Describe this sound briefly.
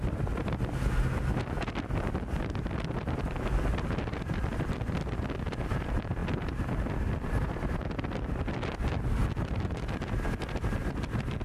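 Pickup engines accelerating side by side, heard from inside a 2010 Ford F-150's cab with the window down.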